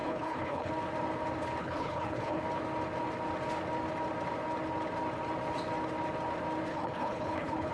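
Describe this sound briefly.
Epson inkjet printer running its printhead cleaning cycle.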